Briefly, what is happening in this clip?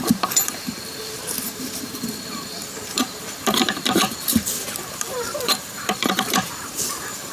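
Irregular metallic clicks, taps and clinks of hand tools and metal parts being handled on a car-wash pressure pump head, some in quick clusters.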